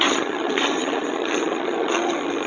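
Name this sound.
footsteps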